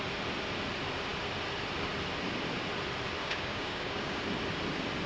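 Steady cockpit noise of an Airbus A319 in descent: an even airflow and air-conditioning hiss with a faint hum, and one brief click about three seconds in.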